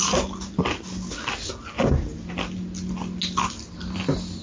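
Potato chips being bitten and chewed, faint scattered crunches with a stronger one about two seconds in, over a faint steady hum.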